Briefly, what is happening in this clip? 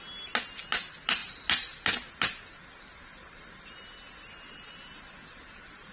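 Wooden fence stakes being struck to drive them into the ground.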